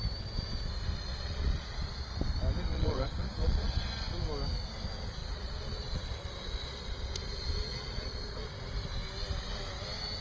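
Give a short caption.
Small electric quadrotor's motors and propellers whining overhead as it hovers under autonomous altitude hold, the pitch wavering as the motor speeds shift. Wind gusts buffet the microphone throughout.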